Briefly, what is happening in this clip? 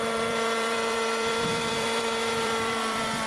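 Radio-controlled scale model helicopter built as Airwolf (a Bell 222) flying: its engine and rotors give a steady whine made of several even tones.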